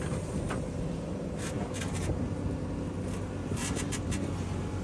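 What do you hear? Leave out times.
Diesel engine of a JCB 3DX backhoe loader running steadily under load, with scattered clicks and knocks from the digging and loading.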